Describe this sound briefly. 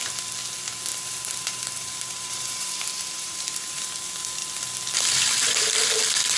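Cabbage-and-egg pancake frying in oil in a nonstick pan.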